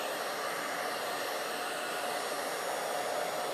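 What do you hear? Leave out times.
Foil wrapper crinkling and crackling as it is peeled off a chocolate bar.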